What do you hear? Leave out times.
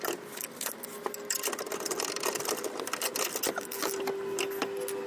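Scattered metal clicks and clinks of a socket, bolt and washer being handled and turned by hand under a car, over a steady hum that drops in pitch a couple of times.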